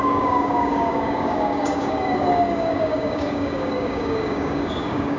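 Victoria line 2009 Tube Stock train heard from inside the carriage, its traction motor whine falling steadily in pitch over the rumble of the wheels as the train slows, typical of braking into a station. A steady hum comes in just after the start.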